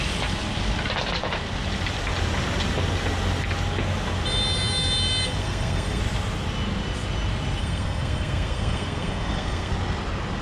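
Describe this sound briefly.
Volvo EWR150E wheeled excavator's diesel engine running steadily under working load, with its hydraulics.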